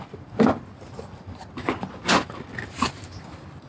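Hands handling a black cardboard product box, its lid and a booklet: about five short taps and scrapes of card, with quiet between.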